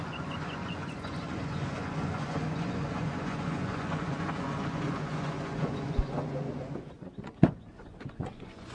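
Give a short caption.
A car driving up on a dirt road, its engine and tyres running steadily.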